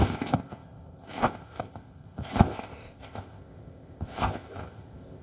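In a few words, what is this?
trampoline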